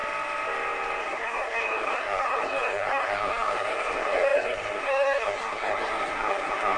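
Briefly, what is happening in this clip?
O scale model train running.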